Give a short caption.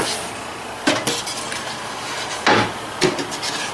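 Bottom-hinged wooden cabinet doors being flipped open and shut by hand, making a series of sharp wooden knocks and clicks.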